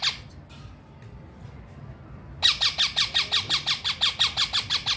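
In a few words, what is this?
parrot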